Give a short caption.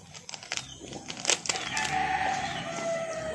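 Plastic snack wrapper crinkling and crackling in the hands.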